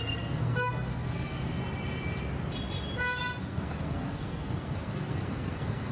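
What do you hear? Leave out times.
Busy road traffic of motorcycles, scooters and cars, engines running in a steady rumble.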